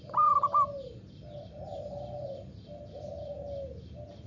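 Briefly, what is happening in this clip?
Local zebra dove (perkutut lokal) singing steadily.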